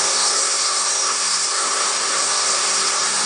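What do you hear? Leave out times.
Walkera V120D02S micro RC helicopter in flight: a steady high-pitched whine from its electric motor and rotors.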